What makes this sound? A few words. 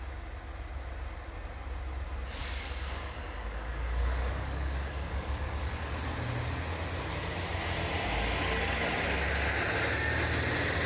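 diesel train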